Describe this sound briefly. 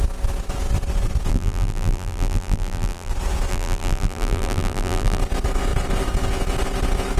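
Speedboat engine running steadily at speed, with wind buffeting the microphone in a heavy, fluttering low rumble.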